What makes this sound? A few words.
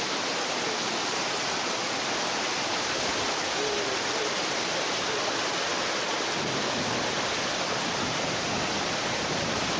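floodwater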